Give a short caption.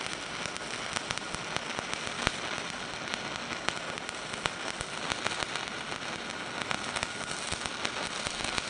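Stick-welding arc (shielded metal arc welding) burning steadily as an electrode runs a bead along a plate: a continuous hiss with many small rapid pops.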